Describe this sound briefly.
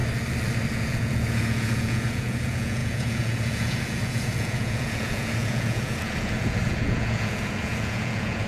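A tractor pulling a John Deere 7721 pull-type combine through wheat: a steady engine drone mixed with the combine's threshing machinery running under load.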